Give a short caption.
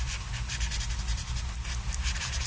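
Coloured pencil shading on sketchbook paper: a steady scratchy rubbing made of quick back-and-forth strokes, over a low steady hum.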